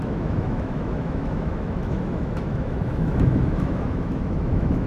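Suspended monorail car running on rubber tyres inside its overhead track beam, giving a steady rumble and hiss as heard inside the driver's cab.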